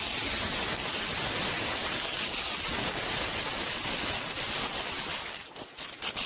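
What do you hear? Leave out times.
Husqvarna DM220 electric core drill running.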